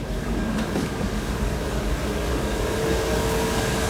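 Steady shipboard machinery and ventilation noise: a low hum under a steady tone that grows a little louder over the last couple of seconds, with a light knock or two near the start.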